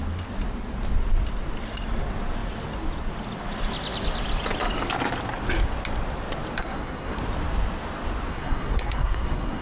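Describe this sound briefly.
Hand tools clicking and clattering against the metal of a motorcycle's carburettor and engine: scattered sharp clicks and taps over a low rumble from handling.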